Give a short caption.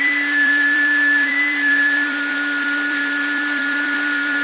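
Water of a small waterfall splashing steadily onto rocks and into a pool.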